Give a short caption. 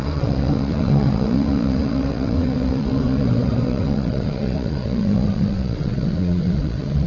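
Electric tram running, heard from inside the passenger cabin.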